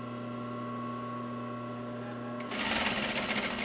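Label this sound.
sewing machine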